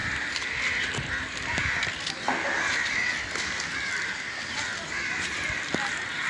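Many birds calling over one another without a break, the calls overlapping into a steady chorus.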